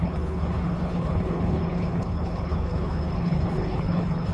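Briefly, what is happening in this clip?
A fishing boat's engine and deck machinery run with a steady low drone.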